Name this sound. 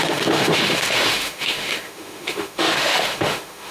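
paper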